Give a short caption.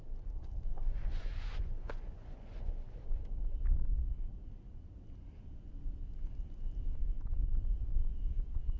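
Wind buffeting the microphone: a loud, uneven low rumble throughout.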